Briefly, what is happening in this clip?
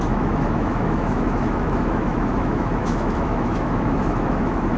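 Steady rushing cabin noise inside an Airbus A350-900 at cruise, the airflow and engine sound heard from a seat in the cabin.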